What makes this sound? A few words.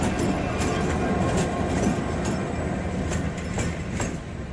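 diesel locomotive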